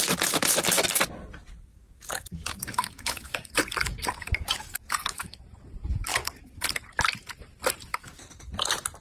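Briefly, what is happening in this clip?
Slime being pressed, poked and stretched by hand: dense sticky crackling, with popping clicks as air pockets burst.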